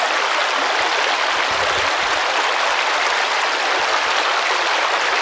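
Steady, even rushing background noise with no other events, like running water or wind.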